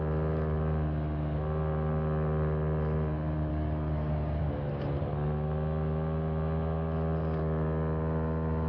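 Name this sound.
scooter engine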